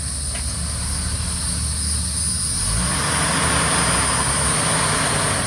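A 1997 Jeep Wrangler TJ's 4.0-litre inline-six engine running at low revs as the Jeep crawls over large rocks in low gear, picking up a little about two and a half seconds in.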